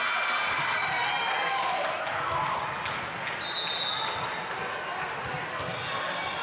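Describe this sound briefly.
Indoor volleyball play: the ball being struck and bouncing on the court in a large, echoing hall, over the calls and chatter of players and spectators.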